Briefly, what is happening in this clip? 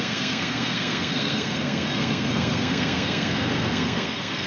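Union Pacific freight train passing: the diesel locomotives go by with a steady engine hum.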